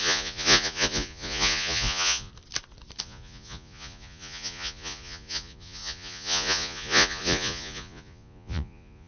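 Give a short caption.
Foil trading-card pack wrappers (2014 Panini Prizm football packs) being torn open and crinkled by hand, in several bursts of rustling and tearing with short pauses between.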